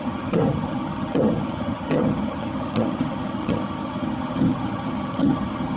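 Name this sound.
knocking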